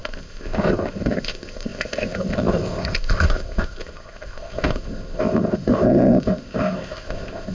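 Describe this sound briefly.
Muffled underwater sound of water moving around the diver, heard through an action-camera housing.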